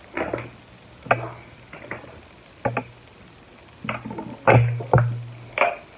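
Small objects being handled and set down on a tabletop: a run of about eight irregular knocks and clacks, each with a dull thud from the table, the loudest a little under four and a half seconds in.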